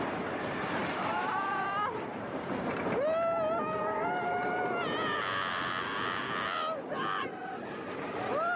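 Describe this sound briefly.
Expedition Everest's steel roller coaster train rumbling along its track at speed.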